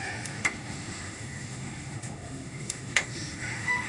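A few short, sharp clicks and light taps from hands handling motorcycle wiring and a plastic wire connector.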